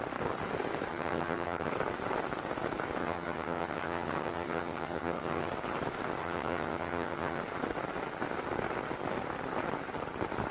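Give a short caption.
Heavy rain pouring down in a dense, steady hiss.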